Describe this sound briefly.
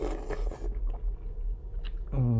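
Close-up eating sounds: borscht slurped off a spoon, chewing and biting into black bread, with the odd spoon sound against an aluminium bowl.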